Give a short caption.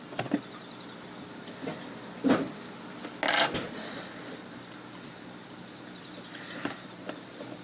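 Scattered light clicks and taps from hand-feeding a cricket with metal tweezers at a gecko's hide.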